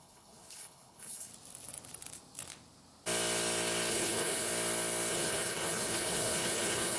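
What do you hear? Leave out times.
A few soft rustles and clicks.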